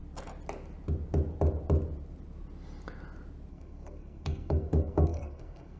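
A small plastic needle bottle and its cap knocking on a tabletop: two quick runs of about four knocks each, a few seconds apart, with a few lighter plastic clicks before the first run.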